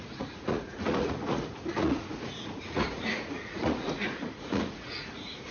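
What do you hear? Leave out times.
Pillow fight on a bed.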